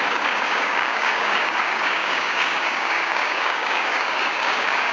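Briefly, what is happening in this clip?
Audience applauding, a long, steady round of clapping.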